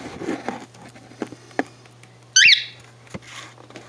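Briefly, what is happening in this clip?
Cockatiel calling.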